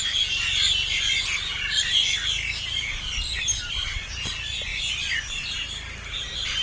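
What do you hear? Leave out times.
A chorus of small birds chirping and twittering, many short calls overlapping at a low level.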